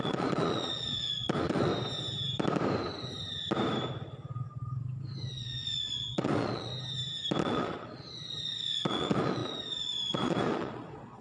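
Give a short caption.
Fireworks going off all around.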